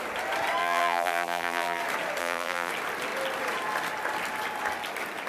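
Audience applauding, swelling about half a second in and staying steady, with a few faint voices over it.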